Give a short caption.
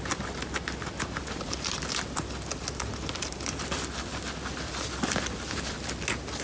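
Guinea pigs chewing and tearing lettuce leaves: a faint, steady patter of small crunching clicks.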